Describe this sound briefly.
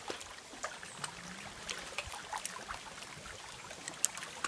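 Small lake waves lapping and splashing irregularly against a rocky shoreline.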